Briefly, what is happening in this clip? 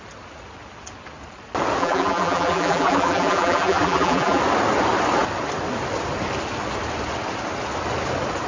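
Heavy rain pouring down on a tent, heard from inside as a steady hiss.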